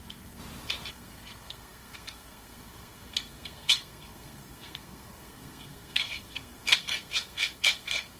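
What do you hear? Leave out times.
Scattered sharp metallic clicks and rattles of a Parkside PET 25 electric nailer-stapler's magazine being worked by hand as a strip of fasteners is fed in, coming in small clusters with quiet gaps between.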